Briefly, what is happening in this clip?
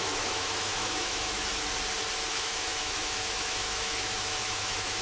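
Steady hiss with a faint low hum and a thin high whine, with no distinct events.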